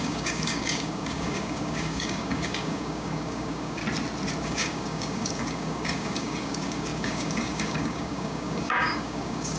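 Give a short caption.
Silicone pastry brush dabbing melted butter into the cups of a metal muffin tin, with many light clicks and taps.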